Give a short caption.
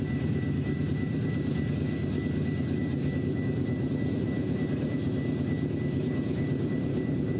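BNSF diesel locomotives working hard at the head of a double-stack container train, their engines a steady loud drone. The multi-chime air horn sounds long, long, short, long, the grade-crossing signal.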